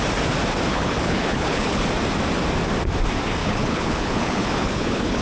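Steady rush of water pouring through the open gates of a canal head regulator and churning in white water below. A brief low thump about two and a half seconds in.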